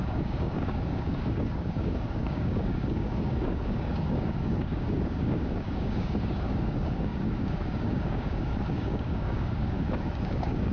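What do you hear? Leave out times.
Steady wind buffeting the microphone of a camera carried on a road bicycle ridden at speed, a low, even rush with no break.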